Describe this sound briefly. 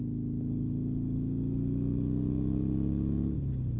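Harley-Davidson Sportster Forty-Eight's air-cooled V-twin accelerating hard up to highway speed.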